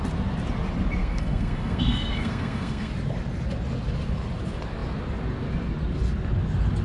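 Steady low background rumble with no speech, and a short high tone about one and a half seconds in.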